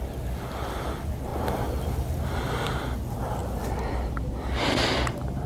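A person's heavy breathing close to the microphone, about one breath a second, with a louder breath about five seconds in.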